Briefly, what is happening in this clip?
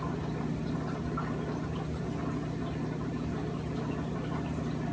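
Steady hum of aquarium equipment with a faint trickle of bubbling water running through it.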